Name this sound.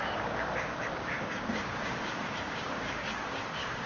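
cygnet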